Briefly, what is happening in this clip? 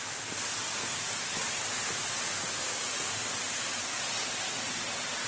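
Steady rushing hiss of tunnel ambience on an underground railway platform.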